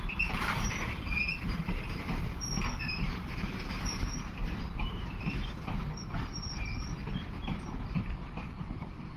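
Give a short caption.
Container freight train wagons rolling past at close range, a steady rumble and clatter with short high squeals from the wheels.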